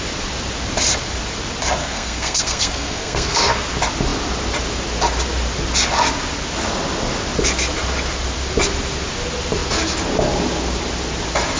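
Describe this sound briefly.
Marker pen drawing on paper: faint, irregular short strokes as lines and symbols are drawn.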